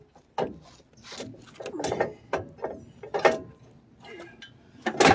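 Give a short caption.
Metal clanks and knocks from the truck's front suspension as the strut is worked loose.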